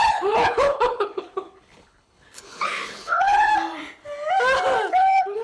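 Two women laughing hysterically in high-pitched bursts. There is a pause about one and a half seconds in and a short breathy gasp near the middle.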